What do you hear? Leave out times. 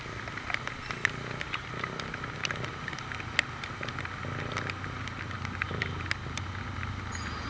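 Raindrops striking the camera housing as many small irregular clicks over a steady hiss of rain and wet road.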